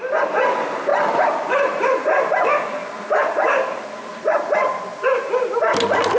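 Dogs barking repeatedly in short barks with uneven pauses. About five and a half seconds in, a fast, even clicking of knitting needles starts, with a low steady hum under it.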